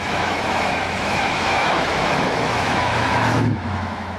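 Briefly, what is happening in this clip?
A High Speed Train (InterCity 125) passing at speed.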